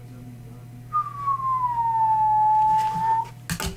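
A person whistling one long note that glides down in pitch and levels off, followed by a couple of sharp clicks near the end.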